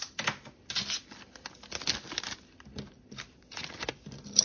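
Plastic packaging crinkling and rustling as it is handled, with irregular light clicks and taps.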